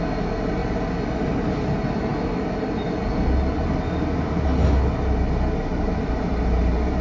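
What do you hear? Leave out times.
Gas brazing torch flame burning steadily with a continuous rushing hiss, brazing a capillary tube joint on a refrigerator line.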